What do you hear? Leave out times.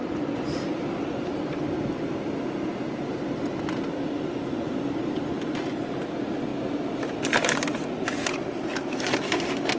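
Steady hum inside the cabin of a stopped car, from its running engine and ventilation.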